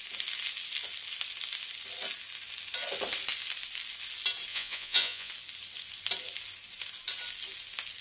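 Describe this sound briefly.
Bitter gourd and onion pieces sizzling in oil in an iron kadai, stirred with a metal spatula that scrapes and taps against the pan.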